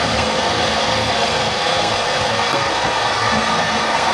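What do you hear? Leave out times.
Canister vacuum cleaner running steadily, a loud even rush of air with a motor whine.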